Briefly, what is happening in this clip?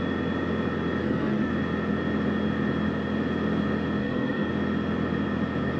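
Side-by-side UTV's engine running at a steady speed, an even drone with no revving.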